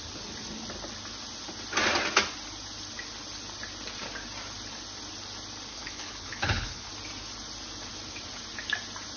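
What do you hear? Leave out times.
Kitchen handling noises over a steady hiss.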